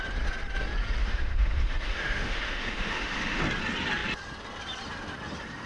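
1/8-scale RC crawler's electric motor and gearbox whining as it drives over loose dirt, the pitch wavering up and down with the throttle, over a low rumble. The sound drops sharply about four seconds in, and the whine goes on quieter after that.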